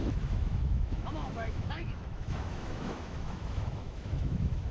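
Wind buffeting the microphone over small waves washing up on a sandy beach, a steady uneven rumble.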